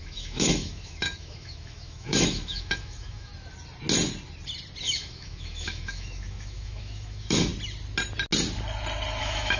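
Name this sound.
sledgehammer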